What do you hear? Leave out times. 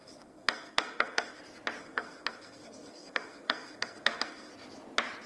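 Chalk writing on a chalkboard: a faint run of irregular taps and short scrapes as letters are written.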